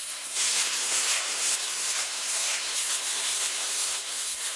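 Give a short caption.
Water spraying and splattering like heavy rain.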